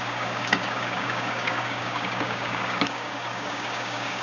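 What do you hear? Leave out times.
A pot of spicy braised pork ribs in red sauce bubbling at a steady boil.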